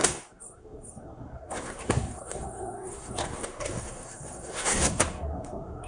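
Hands handling plastic gel polish swatch sticks and bottles at a table: a few scattered light clicks and rustles, the loudest about five seconds in.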